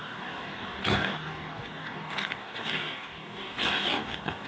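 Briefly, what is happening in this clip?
Plastic cling wrap rustling and crinkling in irregular bursts as it is pulled from its box, torn off and pressed over a plate.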